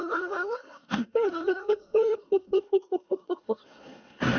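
Men laughing hard: pitched vocal bursts that turn into a rapid run of about six short bursts a second midway, with a short loud breathy burst near the end.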